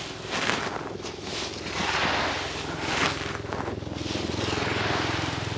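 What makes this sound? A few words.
rake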